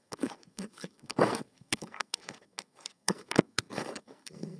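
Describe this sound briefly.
Golden retriever puppy nosing and mouthing an iPhone on the floor, heard as irregular scuffs, bumps and rubbing right on the phone's microphone.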